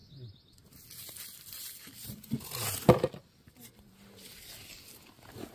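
Crunching and scraping in loose, gravelly red clay soil as it is dug through or stepped on, with a louder crunch about three seconds in.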